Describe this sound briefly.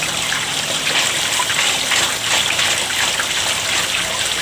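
Water trickling steadily from a PVC pipe outlet.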